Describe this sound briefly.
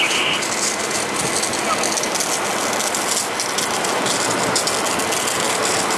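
Fire hoses spraying water onto wet pavement, a steady hiss, over the low hum of a running fire engine.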